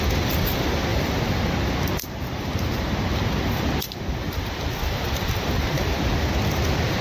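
Strong wind rushing over the microphone, with two sharp clicks about one and a half and three and a half seconds in.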